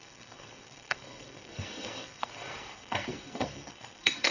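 Hands working a soldering iron and perfboard: after about a second of quiet, scattered light clicks, taps and rustles, with sharper knocks near the end.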